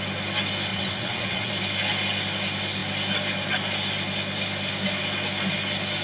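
Hot air rework station blowing a steady, even hiss onto a laptop motherboard, heating a MOSFET so it can be desoldered and lifted off with tweezers.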